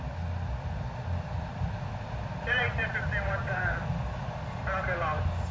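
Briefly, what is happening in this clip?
Outdoor ambience: a steady low rumble.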